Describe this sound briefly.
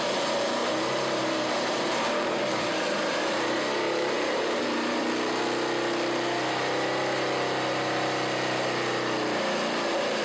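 R12 twelve-rotor Wankel rotary engine running on a dyno in a low-power test run, its pitch easing up and down a little. It is held under about 2000 rpm because its carburettor cannot flow enough fuel for more.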